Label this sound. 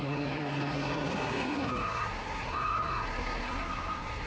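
reversing alarm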